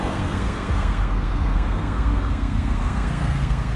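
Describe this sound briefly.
Street traffic: cars and motorbikes driving past one after another over a continuous low rumble of road noise, with several passes swelling louder.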